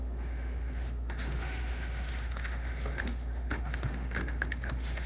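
Scattered plastic clicks and clacks of Apple IIgs keyboard keys as keycaps are rocked and pulled up off their switches, in small clusters, over a low steady hum.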